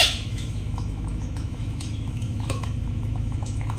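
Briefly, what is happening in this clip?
Metal spoon clinking and scraping against a glass cup in small scattered clicks.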